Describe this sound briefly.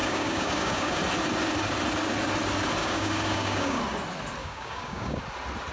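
Texoma 900T crawler rotary drill's diesel engine idling.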